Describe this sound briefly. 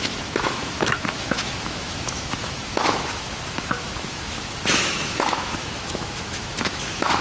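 Tennis balls struck by a racket and bouncing on a hard court during a groundstroke rally.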